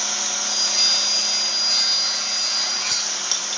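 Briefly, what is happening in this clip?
Table saw running with a steady hum while its blade rips wooden blocks in repeated passes.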